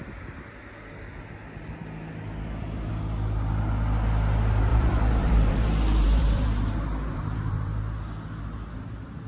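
A car drives past, its engine and tyre noise building over a few seconds, loudest a little past the middle, then fading away.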